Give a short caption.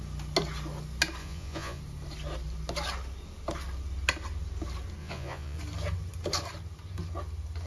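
A spoon stirring shelled mussels and onions in a large nonstick pot, knocking and scraping against the pot over a soft sizzle.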